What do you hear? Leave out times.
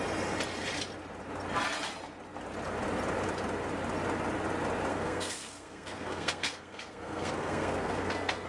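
Drilling rig floor machinery running with a steady low hum and dense din while the crew trips drill pipe, with occasional metal clanks from the pipe and tongs.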